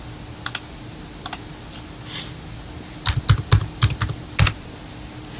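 A few faint clicks, then a quick run of about seven keystrokes on a computer keyboard a little under three and a half seconds in: a short PIN code being typed.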